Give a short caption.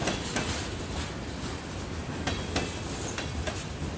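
Freight cars of a long mixed manifest train rolling past at close range.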